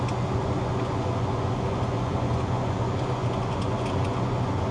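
Steady low machine hum, with a few faint small clicks of a hand tool tightening a screw inside a Willys L134 distributor.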